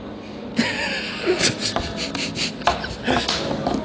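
Several sharp clicks of a folding pocket knife being flicked open and shut and fidgeted with, mixed with breathy laughter.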